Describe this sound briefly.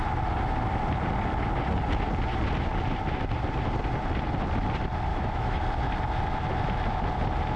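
Royal Enfield Himalayan single-cylinder motorcycle engine running steadily at road speed while riding, with heavy wind noise over the microphone.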